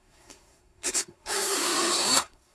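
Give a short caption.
Cordless drill driving wood screws through a skirt board into stair treads.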